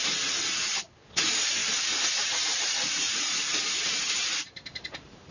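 Spray finish hissing out of a nozzle onto a wooden knife handle in two bursts: a short break under a second in, then a longer burst that stops sharply about four seconds in, followed by a few faint quick ticks.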